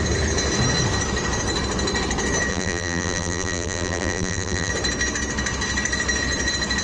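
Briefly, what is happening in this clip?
Bomag single-drum vibratory roller compactor working on soil: the diesel engine runs under load while the vibrating drum adds a fast, steady pulsing rattle, with a faint high whine.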